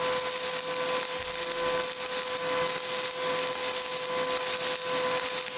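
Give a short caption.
Pulse stick welding arc crackling and hissing continuously as electrodes are run on steel plate.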